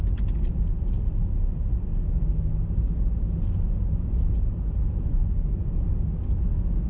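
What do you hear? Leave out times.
A car being driven, with a steady low rumble of engine and road noise.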